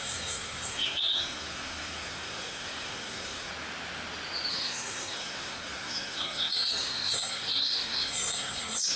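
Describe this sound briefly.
Birds chirping: short, high calls that come in scattered clusters over a steady faint hiss.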